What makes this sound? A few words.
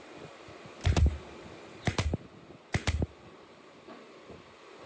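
nail gun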